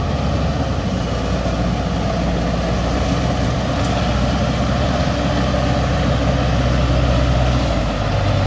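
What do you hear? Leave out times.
Engine of a tracked rice carrier loaded with grain sacks, running steadily as the carrier crawls through mud.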